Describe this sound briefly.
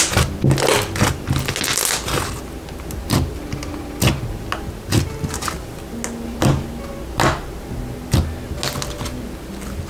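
Thick, creamy clay slime being pressed and poked by hand, giving irregular bubble pops and sticky clicks.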